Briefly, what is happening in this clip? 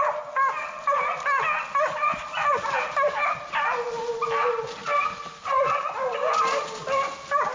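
A pack of hunting hounds baying in full cry on a running chase, many voices overlapping continuously.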